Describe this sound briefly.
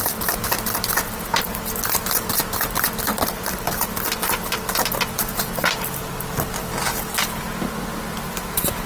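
A deck of tarot cards being shuffled and handled.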